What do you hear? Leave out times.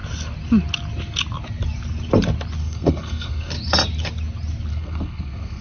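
A person eating noodle soup with chopsticks: slurping and chewing.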